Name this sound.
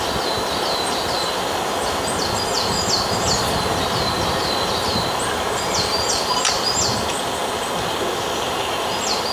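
songbird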